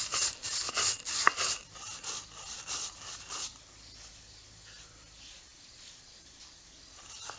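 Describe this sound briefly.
Coriander seeds being crushed on a stone grinding slab with a stone roller: quick, rhythmic, gritty back-and-forth scraping.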